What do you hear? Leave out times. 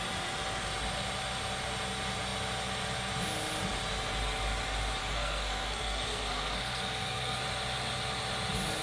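Stepper motors on a Formbot Troodon CoreXY 3D printer whine as they drive the print head across the bed in a series of moves.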